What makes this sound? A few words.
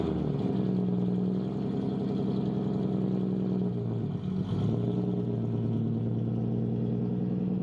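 car engine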